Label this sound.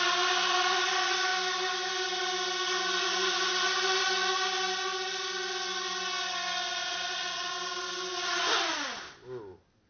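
quadcopter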